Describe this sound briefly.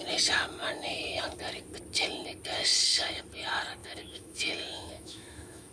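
A person whispering in short phrases.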